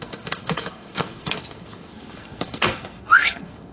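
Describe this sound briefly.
Manual wheelchair being moved over paving and up a wooden ramp: scattered clicks and knocks.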